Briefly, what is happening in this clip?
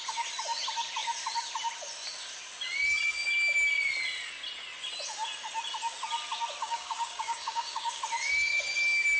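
A forest ambience of bird calls.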